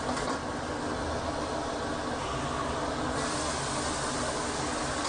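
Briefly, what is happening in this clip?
Shredded young papaya sizzling in a wok under a stainless steel dome lid, a steady hiss of frying and steam.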